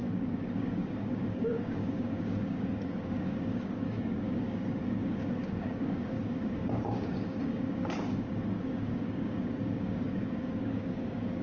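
Metal box grater being handled: a sharp knock about halfway through as it is set down on the counter, then a short scrape, over a steady low hum in the room.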